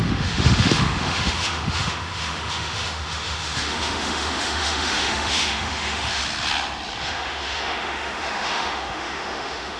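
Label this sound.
airplane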